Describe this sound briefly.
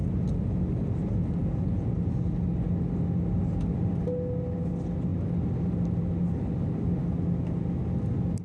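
Cabin noise inside an Airbus A319 airliner on its descent, heard from a window seat beside the engine: a steady, loud jet-engine and airflow rumble with a low hum.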